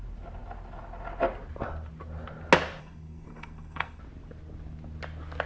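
Handling noise: scattered knocks and clicks as things are picked up and moved about on a workbench, the sharpest knock about two and a half seconds in, over a steady low hum.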